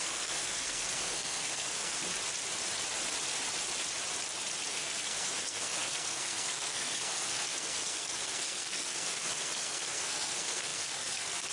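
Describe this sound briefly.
Rain falling steadily, an even dense hiss with no letup.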